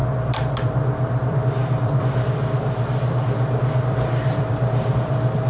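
Steady low hum of fan-like room or equipment noise, with two quick clicks close together about half a second in.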